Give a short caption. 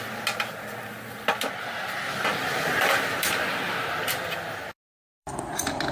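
Scattered clicks and light knocks of metal and rubber suspension parts being handled on a workbench: washers, spacers, a nut and bushings from a shock absorber's top mount.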